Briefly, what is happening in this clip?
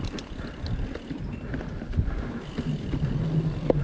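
Mountain bike riding down a dirt trail: wind buffeting the GoPro microphone, with tyre noise and scattered clicks and rattles from the bike over bumps.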